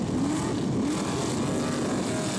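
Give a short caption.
Mega mud truck's engine running loud and revving hard under load in deep mud, its pitch climbing and dropping as it powers through, with the tyres churning mud.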